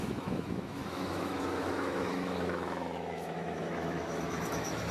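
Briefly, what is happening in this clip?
Rally car engine being driven hard on the stage, its pitch rising and falling as the driver works the throttle and changes gear.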